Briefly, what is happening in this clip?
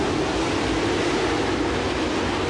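Dirt late model race cars' V8 engines running hard as the field laps the oval, with engine notes rising and falling.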